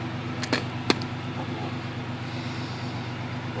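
Car engine idling steadily. Two sharp knocks come about a second in.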